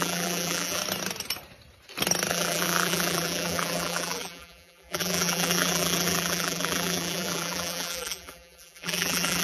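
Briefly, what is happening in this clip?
Electric demolition hammer chiselling into a concrete slab.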